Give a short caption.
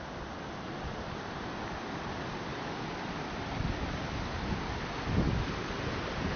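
Steady rush of a mountain torrent mixed with wind on the microphone, with low wind buffets now and then.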